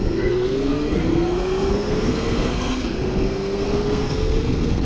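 Honda CBR900RR Fireblade's inline-four engine accelerating hard. Its pitch climbs, drops back and climbs again twice as the rider shifts up through the gears, over a steady low rush of wind.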